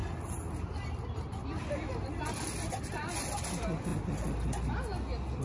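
Indistinct background voices and chatter over a low, steady rumble.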